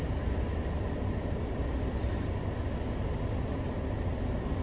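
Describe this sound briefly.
Caterpillar 914G wheel loader's diesel engine running steadily as it carries, lifts and tips a bucket of snow into a dump truck.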